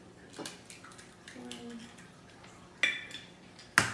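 Eggs being cracked against the rim of a plastic mixing bowl: two sharp taps, one about three seconds in and one at the very end, with a small click earlier.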